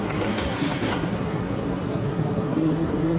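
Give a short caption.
Steady rushing of the James River's fast current over rocks.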